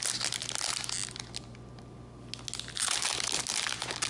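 Foil wrapper of a Panini Fortnite Series 2 trading card pack crinkling and tearing as it is opened by hand: crackling for the first second or so, a short lull, then denser crinkling from about three seconds in.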